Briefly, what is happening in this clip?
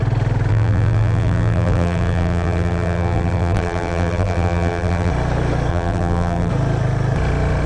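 Yamaha FZ25's single-cylinder engine running while the bike is ridden, a steady low drone whose pitch and strength shift a few times with the throttle.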